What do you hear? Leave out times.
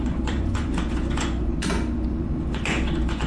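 Typing on a computer keyboard: a steady run of irregular key clicks.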